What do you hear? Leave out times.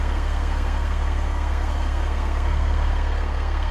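Heavy diesel truck running steadily with a deep engine drone.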